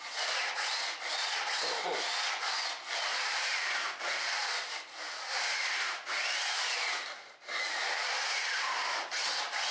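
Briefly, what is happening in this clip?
Coarse sandpaper on a sanding block, rubbed by hand along the leading edge of a model airplane wing to round it to a radius. Fast back-and-forth rasping strokes.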